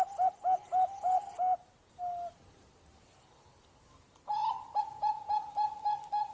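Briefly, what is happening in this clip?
Bangkok-bred zebra dove (perkutut) singing.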